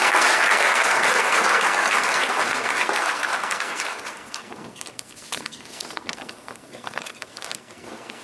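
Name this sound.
applause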